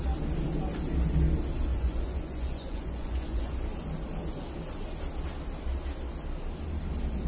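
Small birds chirping, with short high calls scattered through, over a steady low rumble of outdoor background noise.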